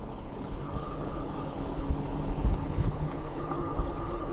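Riding a bicycle along a paved path: wind buffeting the microphone and tyres rolling, with a faint steady whine.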